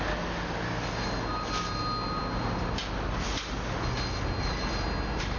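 Street payphone ringing twice, each ring lasting about a second and a half, over steady city traffic.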